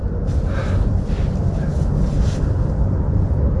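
Steady low wind rumble on the microphone. From about half a second to two and a half seconds in there is faint rustling as gloved fingers crumble wet mud off a small coin.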